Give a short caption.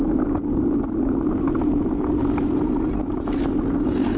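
Steady, loud rumble of wind and road noise on a camera mounted on a moving bicycle.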